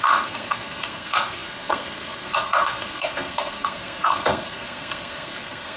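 Light, irregular clicks and taps of a small T5 Torx screwdriver working at a stuck screw inside a plastic security-camera housing, about a dozen over four seconds, stopping about four seconds in.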